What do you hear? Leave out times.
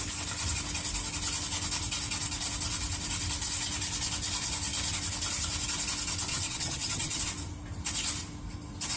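A peeled potato being shredded on a julienne slicer: fast rasping strokes of the potato across the blades.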